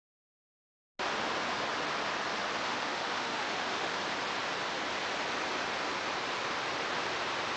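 Fast water rushing over a ledge in a channel: a steady, loud rush that starts abruptly about half a second in.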